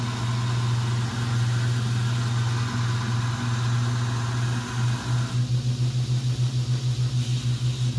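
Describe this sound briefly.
Belt grinder running with a steady low motor hum while a 1095 steel knife blank is ground against the belt, profiling it by stock removal. The higher grinding hiss of steel on the belt swells and drops several times as the blank is pressed on and eased off.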